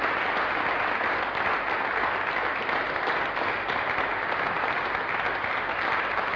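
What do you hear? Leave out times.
An audience applauding steadily: many hands clapping in a dense, even ovation.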